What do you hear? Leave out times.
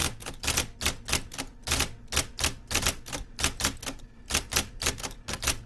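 IBM Selectric electric typewriter typing out a sentence.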